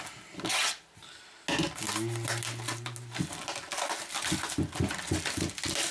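A hockey card box being unwrapped and handled: crinkling plastic wrapper and rustling, clicking cardboard, a rapid run of small crackles in the second half. A steady low hum sounds for about a second and a half in the middle.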